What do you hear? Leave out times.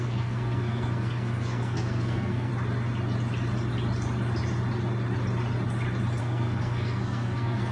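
A steady low hum, with faint scattered wet clicks and smacks from a tegu lizard feeding from a plate.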